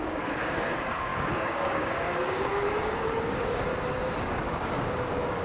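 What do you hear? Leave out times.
Electric go-kart being driven hard around the track: the motor's whine rises and falls in pitch with speed through the straights and corners, over a steady rumble.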